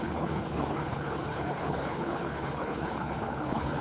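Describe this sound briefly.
Heavy diesel truck engines running under load as the trucks climb a steep grade in slow traffic. The engine note is steady.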